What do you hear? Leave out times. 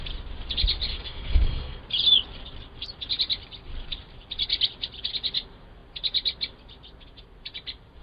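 A flock of pine siskins calling almost without pause: rapid high twittering with a few longer rising notes.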